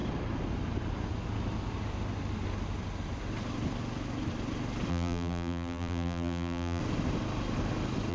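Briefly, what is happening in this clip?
Motorcycle engine running under way, its note shifting a couple of times with the throttle, over a steady rush of wind and road noise on the helmet-mounted microphone.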